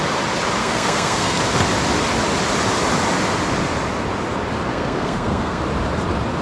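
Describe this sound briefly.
Surf washing onto a sandy beach, a steady rushing noise that swells and eases slowly, with wind on the microphone.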